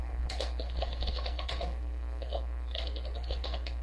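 Typing on a computer keyboard: two quick runs of keystrokes with a short pause between them, faint.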